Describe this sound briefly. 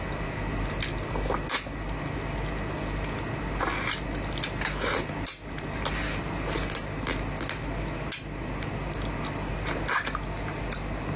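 Close-up eating of shell-on shrimp in chili sauce: irregular crunches and cracks of shell, wet sucking and lip smacks, over a steady low hum.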